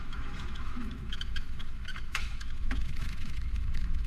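Riding noise of a bicycle picked up by a GoPro Hero 9: a steady rumble of wind and road on the microphone, with light rattling ticks and a sharp click a little past two seconds in.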